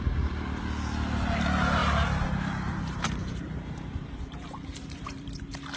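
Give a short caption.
A small engine running steadily.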